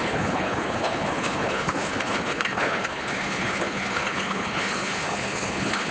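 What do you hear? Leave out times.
Assembly-plant machinery noise: a steady hum and hiss with scattered short metallic clicks and clanks.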